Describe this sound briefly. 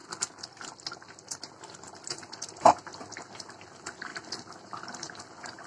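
Thick pea curry simmering in a metal kadai, with a spatula knocking and scraping against the pan now and then as it is stirred.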